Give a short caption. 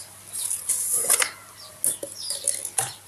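Intermittent rustling and knocking as the wooden sticks and netting of a hand-built bird trap are handled, with a few louder bursts. Small birds chirp off and on in the background.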